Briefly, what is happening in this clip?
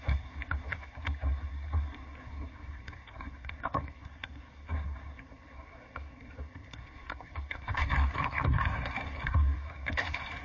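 Kayak paddle strokes splashing and dripping in pool water, a steady run of short splashes.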